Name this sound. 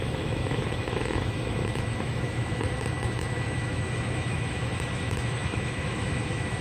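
frying food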